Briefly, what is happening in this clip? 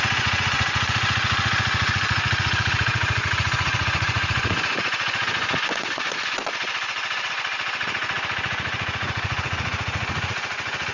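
KTM 390 Duke's single-cylinder engine idling steadily, growing louder and quieter by turns.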